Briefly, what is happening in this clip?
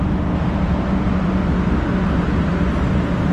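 500 series Shinkansen train running in alongside the platform: a steady rumble of wheels and running gear with a low hum underneath.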